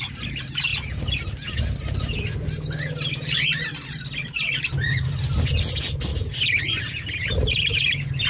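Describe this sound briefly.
A flock of budgerigars chattering and warbling: a dense, unbroken run of short high chirps and squawks, with occasional sharp clicks.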